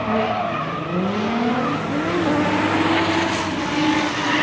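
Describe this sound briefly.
Several drift cars running together in tandem, their engines revving up and down hard over and over while the tyres squeal through the slides.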